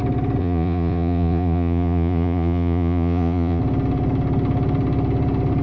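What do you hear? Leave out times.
Sailing yacht's auxiliary engine running steadily as the boat motors along under bare poles in a calm.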